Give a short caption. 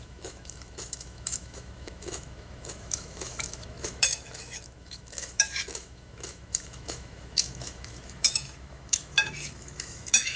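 Stainless steel spoon and fork clinking and scraping against a ceramic plate while scooping fried rice: many short, irregular clicks and scrapes.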